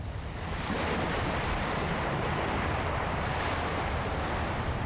龍門沙灘, Huxi Township - At the beach
At the beach, sound of the Waves
Zoom H2n MS+XY
Penghu County, Taiwan, 21 October